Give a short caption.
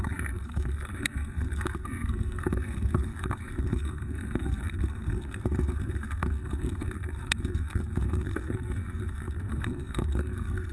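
Wind buffeting a GoPro camera's microphone while a mountain bike rolls fast down a rough dirt single track, with a steady low rumble and frequent small rattles and knocks from the bike over the ground.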